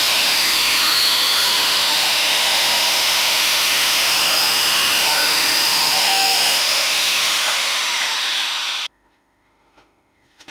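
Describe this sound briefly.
Corded angle grinder with a cutting disc cutting back the sheet-metal front guard of a Land Rover Discovery 2 for tyre clearance: a loud, steady screech with a whining pitch that wavers as the disc bites.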